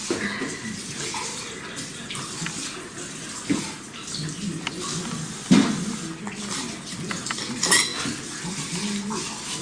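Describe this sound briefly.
Pembroke Welsh corgi lapping water from a stainless steel bowl, with scattered sharp clinks.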